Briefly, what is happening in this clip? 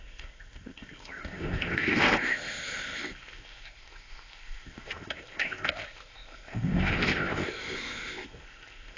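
A scuba diver's regulator breathing underwater.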